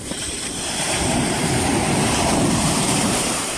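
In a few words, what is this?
ocean waves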